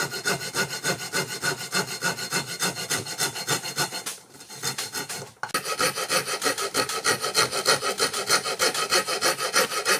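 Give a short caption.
Hand rasp cutting a wooden screwdriver handle clamped in a vise: quick, steady back-and-forth rasping strokes, with a few brief pauses.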